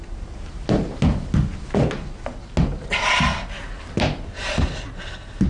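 A series of about eight irregular thuds and knocks, spaced unevenly, with two short hissing sounds between them.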